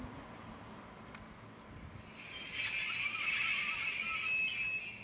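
Ichibata Electric Railway 3000-series electric train moving away, its running noise fading with a falling tone. Then its wheels squeal on a curve for about three seconds, a high ringing squeal that cuts off suddenly.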